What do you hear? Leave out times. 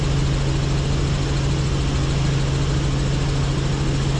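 Helicopter running, a steady loud drone of turbine engine and rotors with a strong unbroken low hum.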